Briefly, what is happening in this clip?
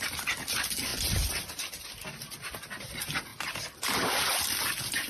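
Dog panting and moving about.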